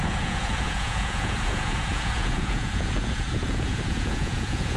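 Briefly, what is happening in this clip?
Steady rush of wind buffeting the microphone of a bicycle-mounted camera at racing speed, about 30 mph, mixed with road and tyre hiss.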